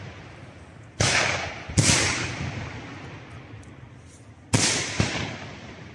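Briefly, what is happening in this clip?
Aerial firework shells bursting overhead.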